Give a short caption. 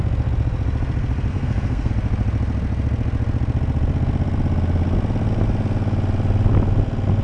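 Honda CX500 V-twin motorcycle engine running at low speed in slow town traffic.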